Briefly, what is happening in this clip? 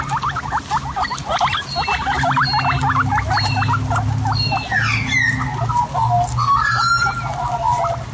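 Guinea pigs chewing and tearing grass: rapid, faint crisp crunching and nibbling.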